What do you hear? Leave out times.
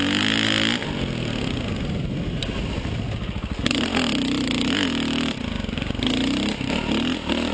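KTM 525 dirt bike's single-cylinder four-stroke engine running hard on a trail ride, its revs rising and falling again and again as the throttle is opened and closed.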